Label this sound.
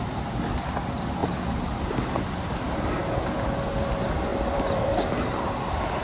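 cricket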